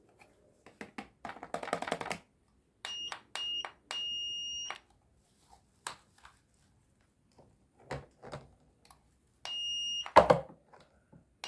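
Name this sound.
toy scanner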